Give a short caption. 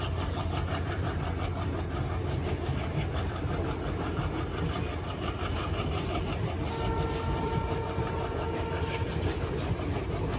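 Passenger train pulling out behind a diesel locomotive: steady engine rumble and coaches clattering over the rail joints.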